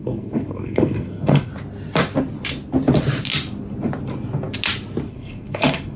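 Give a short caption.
Mahjong tiles clicking and clacking as they are drawn, discarded and pushed into rows on the table.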